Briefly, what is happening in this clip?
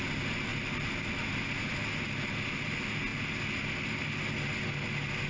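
Car engine running steadily at track speed, heard from an onboard camera with wind and road noise.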